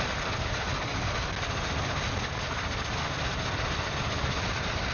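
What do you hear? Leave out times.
Union Pacific 844, a 4-8-4 Northern steam locomotive, running at speed, heard from a car pacing it, mixed with the car's steady road and wind noise.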